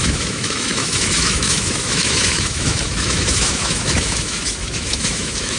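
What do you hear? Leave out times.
Strong gusty wind rumbling on the microphone, rising and falling in gusts, with light irregular crackles that fit tent fabric moving in the wind.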